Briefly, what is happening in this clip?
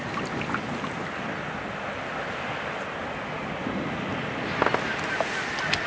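Wind on the microphone over choppy river water lapping at the bank.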